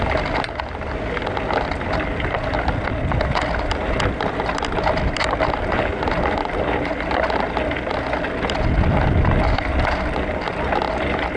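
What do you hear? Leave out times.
Bicycle rolling over a rough path and concrete paving slabs, picked up by a handlebar-mounted action camera: steady tyre and wind noise with frequent small rattles and knocks from bumps.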